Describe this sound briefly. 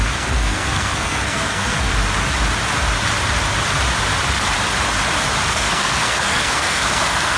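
Fountain water jets spraying and splashing into the pool, a steady rushing hiss.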